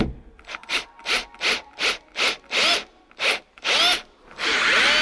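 Milwaukee cordless drill worked into a pleated vinyl cab wall panel in about ten short trigger pulses, its motor whine rising and falling with each one, then a longer run of about a second near the end.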